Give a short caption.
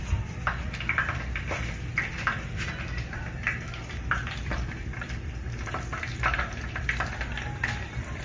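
Kitchen clatter: dishes and utensils clinking and knocking many times, with water running.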